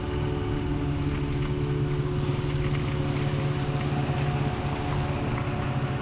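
A vehicle engine running at a steady speed, with road noise.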